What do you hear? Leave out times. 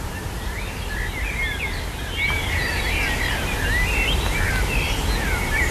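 Many small birds chirping and singing with quick short notes that sweep up and down, over a steady low rumble.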